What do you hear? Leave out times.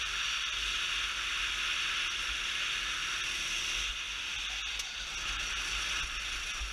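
Racing kart engine running on track, its pitch rising and falling with the throttle, half buried under steady wind rush and buffeting on the onboard camera's microphone.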